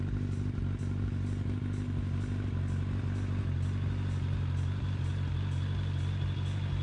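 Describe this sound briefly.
Suzuki Bandit GSF 650S's inline-four engine idling steadily through an aftermarket MIVV GP carbon slip-on muffler.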